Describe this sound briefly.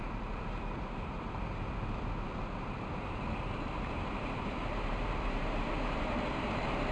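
InterCity 125 High Speed Train running into the platform, the diesel engine of its Class 43 power car and its wheels on the rails getting louder as it comes alongside.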